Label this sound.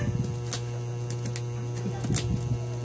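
rooster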